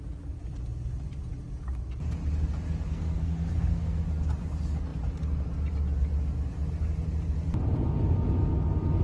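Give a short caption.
Road and engine noise inside the cabin of a moving Ford van: a steady low rumble that shifts in tone a few times.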